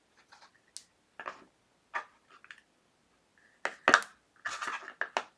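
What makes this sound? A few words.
rubber stamp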